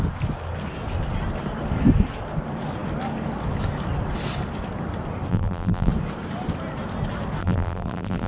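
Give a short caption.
Wind buffeting the microphone.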